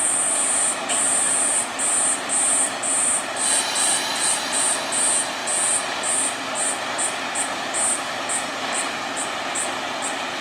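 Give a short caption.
A KRT 6000 series diesel railcar's engine running steadily at the platform.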